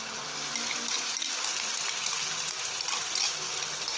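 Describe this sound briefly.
Hot oil sizzling and crackling in a wok as blended chilli paste is poured in over frying onion.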